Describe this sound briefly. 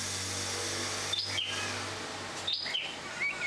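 Caged songbird singing short whistled chirps, many of them gliding up or down in pitch, repeated in loose phrases throughout.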